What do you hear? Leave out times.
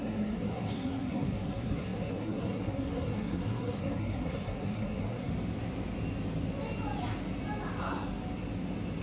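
Steady mechanical hum with several held low tones inside an enclosed Ferris wheel gondola.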